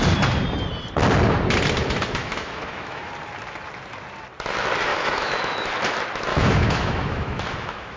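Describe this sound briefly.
Fireworks going off: a string of about six sudden bangs, each trailing off.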